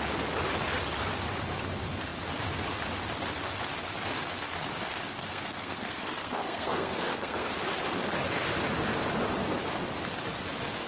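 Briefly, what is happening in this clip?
Storm-at-sea sound of wind and surf.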